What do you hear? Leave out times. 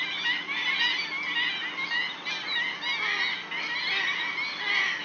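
A flock of black-winged stilts calling: a dense, continuous chorus of short, overlapping high calls.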